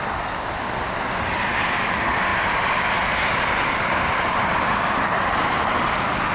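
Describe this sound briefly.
Road traffic at an intersection: cars passing with a steady noise of tyres and engines that swells louder as vehicles go by, several times.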